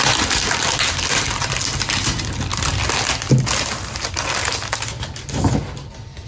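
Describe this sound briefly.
Clear plastic packaging crinkling and tearing as it is pulled off a book. A brief crackle comes first.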